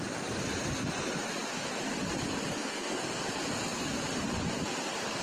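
River water rushing steadily over shallow rapids, with occasional low buffeting of wind on the microphone.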